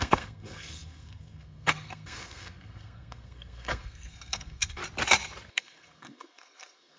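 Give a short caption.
Tent gear being unpacked onto a plastic tarp: scattered knocks and clacks as tent poles and tools are handled and set down, with rustling of the tarp and tent bag and steps in dry leaves.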